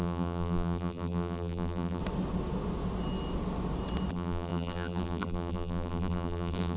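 Steady low hum and hiss of background noise picked up by the microphone, with a few faint clicks in the second half.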